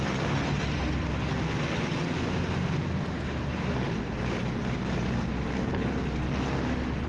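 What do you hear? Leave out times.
Steady motor-vehicle engine rumble with wind noise on the microphone, with no clear change.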